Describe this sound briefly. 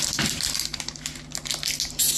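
Foil booster-pack wrapper crinkling and crackling irregularly as it is twisted and picked at; the pack is stuck and won't tear open.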